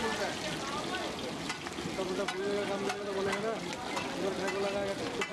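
Hot oil sizzling steadily around a whole masala-coated fish shallow-frying on a flat iron tawa, with sharp spatter pops every second or so.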